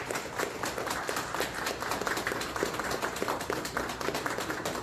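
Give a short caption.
A small group clapping their hands in steady applause, many quick, overlapping claps.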